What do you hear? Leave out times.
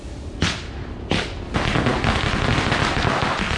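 A long string of firecrackers going off in a rapid, continuous crackle of sharp bangs.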